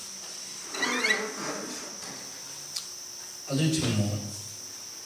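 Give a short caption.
A man's voice through a microphone in a few short phrases.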